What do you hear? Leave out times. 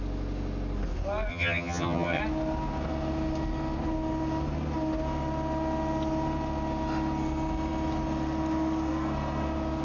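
Hydraulic excavator's diesel engine running steadily under load while it digs mud.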